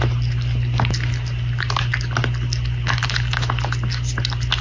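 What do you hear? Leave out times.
A cat crunching dry kibble: a quiet, irregular run of small crunches and clicks, with a spoon tapping and scraping on a wooden tray, over a low steady hum.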